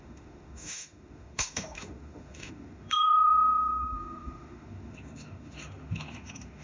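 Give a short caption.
An empty stemmed beer glass tapped with a finger.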